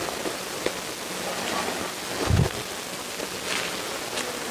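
Steady outdoor hiss, with low thumps on the microphone just after the start and again about two and a half seconds in, and a few faint clicks.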